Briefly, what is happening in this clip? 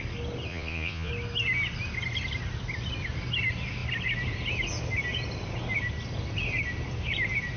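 Small birds twittering in quick high chirps over a steady low rumble.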